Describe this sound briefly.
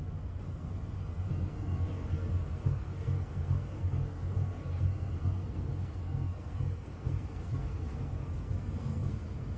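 Running noise of a moving tram heard from inside the car: a continuous low rumble from the wheels and drive.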